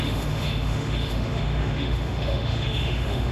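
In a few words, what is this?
bird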